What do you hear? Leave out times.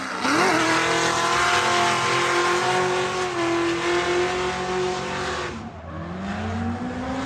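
Drift car's engine revving hard, its pitch climbing and dropping again and again, with tyre squeal as the car slides sideways through a drift run.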